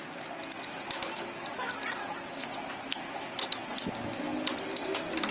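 Scattered light metallic clicks and ticks of a wrench working on bolts as a Yamaha FZ's clutch cover and clutch spring bolts are taken off.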